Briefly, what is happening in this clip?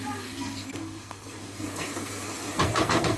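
Water running from a kitchen tap into a sink.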